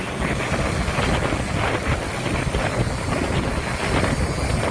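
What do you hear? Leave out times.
Qingqi motorcycle rickshaw engine running, heard under heavy wind buffeting on the microphone.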